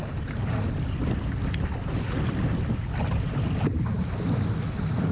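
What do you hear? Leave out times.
Wind buffeting the microphone over water rushing and splashing along the hull of a one-person outrigger canoe paddled through rough ocean chop.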